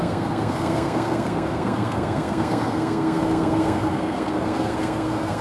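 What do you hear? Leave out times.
A large general cargo ship passing close by, its low drone mixed with the rush of water and wind on the microphone.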